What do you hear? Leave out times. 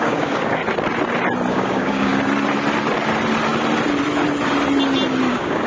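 Yamaha motorcycle engine running under way at low town speed, its note rising and falling with the throttle over wind and road noise.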